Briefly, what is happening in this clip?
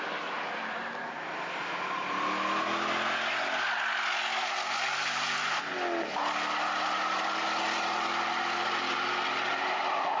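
High-performance car engines accelerating hard past a racetrack, the revs climbing and dropping again and again through gear changes over several passes.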